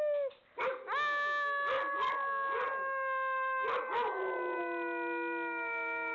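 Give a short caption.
Weimaraners howling in a chorus of overlapping voices.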